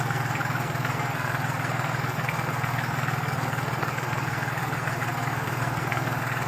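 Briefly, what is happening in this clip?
Tractor engine running steadily.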